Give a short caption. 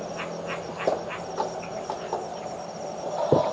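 Insects trilling, a fast, steady high pulsing chirp.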